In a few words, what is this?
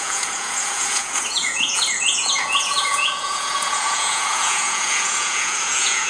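parrot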